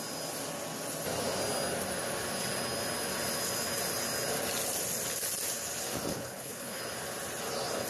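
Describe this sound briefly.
Aspiron CA006 canister vacuum cleaner running on carpet, a steady rushing noise with a motor whine.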